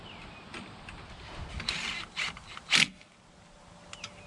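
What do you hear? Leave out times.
Scattered metallic clanks and knocks of tools and fasteners working on a Walker mower's engine and frame.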